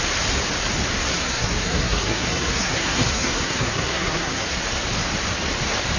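Steady outdoor rush of wind and sea, with irregular low rumbling of wind buffeting the microphone.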